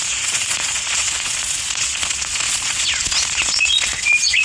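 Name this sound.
sizzling fish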